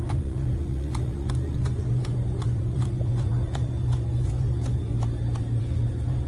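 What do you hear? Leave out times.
A wallaby chewing fresh plant stems and leaves, making many small, irregular crisp clicks, over a steady low mechanical hum.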